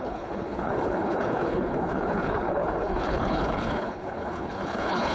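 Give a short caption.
Automatic car wash running: a steady rush of water spray and spinning brushes.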